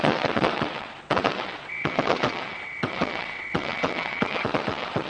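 Several assault rifles firing rapid, irregular shots, often overlapping. A steady high tone sounds through the middle for nearly three seconds.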